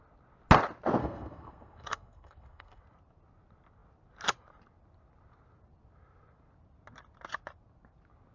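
A 12-gauge shotgun fired once, a loud blast just under a second in with a trailing echo. A few lighter, sharper clicks and knocks follow, at about two and four and a half seconds and near the end.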